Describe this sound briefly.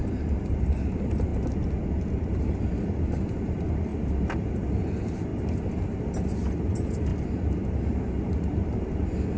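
Off-road vehicle driving slowly along a rough gravel forest track: a steady low rumble of engine and tyres.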